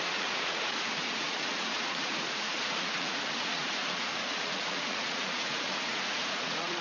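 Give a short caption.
Steady, loud rush of falling water from a waterfall, an even noise that does not change.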